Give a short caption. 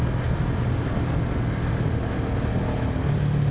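Kawasaki Versys 650's parallel-twin engine through a Giannelli aftermarket exhaust while riding, its pitch rising and falling with the throttle.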